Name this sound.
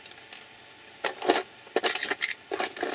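hand tools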